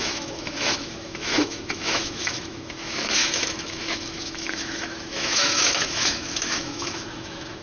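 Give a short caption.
Bristle brush sweeping metal chips off a metal lathe's carriage and headstock in short, irregular scraping strokes, with a few sharp metallic clinks. A faint steady hum runs underneath.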